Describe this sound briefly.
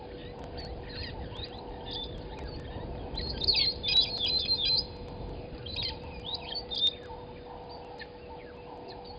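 Brown-headed parrots calling: scattered short chirps.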